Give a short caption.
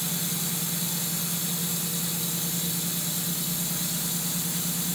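Wood-Mizer band sawmill running on its Kohler engine, the band blade sawing through a white oak log.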